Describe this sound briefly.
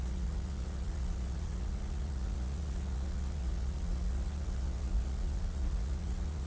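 Steady low electrical hum with hiss in a microphone recording.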